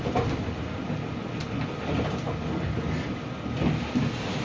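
Steady mechanical rumble of a running concrete batching plant, with a few light clicks scattered through it.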